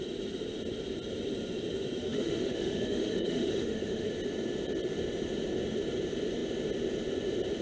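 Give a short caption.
A twin-engine helicopter's No. 1 turboshaft engine starting up: a whine climbs steadily in pitch over a lower rushing noise. It grows louder as the engine spools up.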